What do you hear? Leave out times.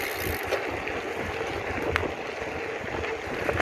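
Wind buffeting the microphone and tyre rumble of a mountain bike rolling fast down a rough gravel road: a steady, loud rushing noise.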